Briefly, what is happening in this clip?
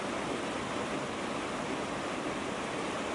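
River water rushing steadily over rocks and rapids, an unbroken loud wash.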